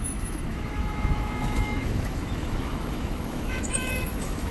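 Street traffic at a busy intersection: a steady low rumble from a stream of electric scooters, e-bikes and cars pulling away. A short horn beep comes about four seconds in, and fainter pitched tones sound around one to two seconds.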